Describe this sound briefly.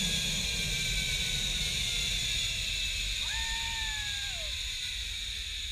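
A zipline trolley's pulleys run along the steel cable with a high whine that slowly falls in pitch, over the rush of wind on the microphone.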